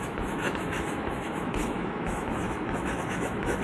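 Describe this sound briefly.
Chalk writing on a blackboard: a run of short, faint strokes over a steady room hiss.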